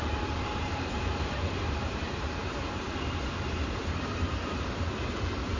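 Steady low rumble inside a Xiamen Metro Line 3 car as the train runs along the track.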